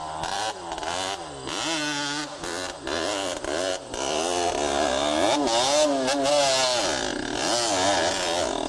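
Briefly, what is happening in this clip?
Dirt bike engine revving up and down under load, its pitch rising and falling again and again.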